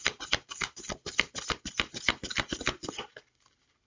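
Tarot deck being shuffled by hand: a quick run of soft card-on-card slaps, about seven a second, stopping shortly before the end.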